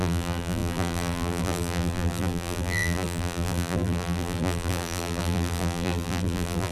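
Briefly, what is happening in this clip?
Passenger coach rolling along the track: a steady rumble of steel wheels on rail with the clickety-clack of rail joints, heard through an open coach window.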